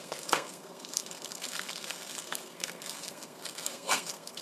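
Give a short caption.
Chef's knife slicing raw pork neck thinly, the blade knocking sharply on a plastic cutting board several times, with crinkling of plastic gloves in between.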